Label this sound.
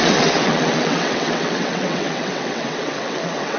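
ocean waves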